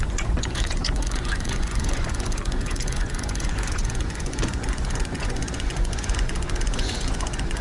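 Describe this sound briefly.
Fishing reel being wound, giving a fast run of fine clicks over a steady low rumble.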